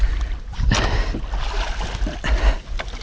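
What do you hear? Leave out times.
Wooden club striking a hooked marlin in the water beside a small outrigger boat: three sharp knocks with splashing, over a steady low rumble of wind and water.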